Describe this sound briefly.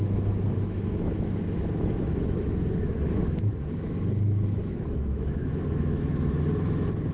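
Kawasaki Z650 motorcycle engine running at a steady cruise, picked up by a camera mounted on the bike. The engine note holds fairly even.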